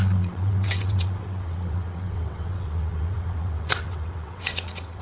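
A few sharp clicks from a spring-loaded desoldering pump worked at a solder joint while a soldering iron heats it, over a steady low hum.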